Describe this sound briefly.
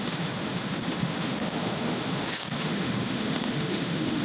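Dry fallen leaves crackling and rustling under movement.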